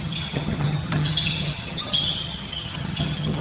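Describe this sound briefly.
A basketball bouncing and being dribbled on a wooden sports-hall floor, with sharp knocks throughout.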